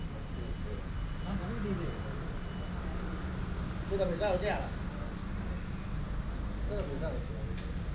四維公園, 板橋區, New Taipei City - in the Park
in the Park, Some old people are playing chess, Traffic Sound
29 July 2015, 15:37